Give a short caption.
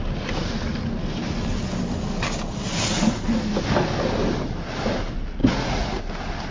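Plastic trash bags and plastic wrapping rustling and crinkling as they are pulled around and handled close to the microphone.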